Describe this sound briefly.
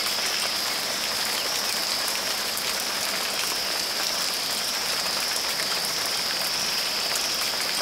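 Rainforest ambience in the rain: a steady hiss of rain and drips under a continuous high-pitched drone of calling animals, with a few faint short low calls now and then.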